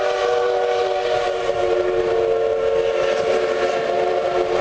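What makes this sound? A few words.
steam whistle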